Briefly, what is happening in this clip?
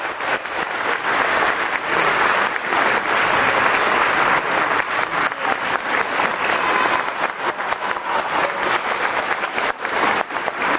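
Audience applauding steadily.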